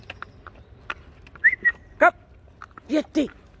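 A dog being walked gives a few short yips: a brief high note about halfway through, then short pitched calls near the end, with small clicks in between.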